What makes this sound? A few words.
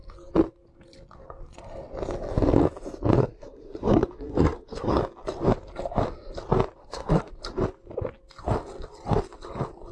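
ice chewing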